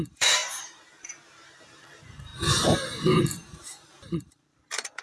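An air gun fired once, a sudden sharp report about half a second in. A person's brief wordless vocal sound follows around the middle.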